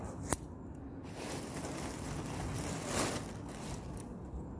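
Hand-trimming of ornamental grass: one sharp snip or click about half a second in, then rustling and handling noise of the cut grass, with a softer swell of rustling around three seconds, over a steady low rumble.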